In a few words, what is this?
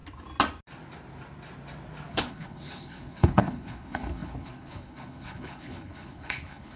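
water pouring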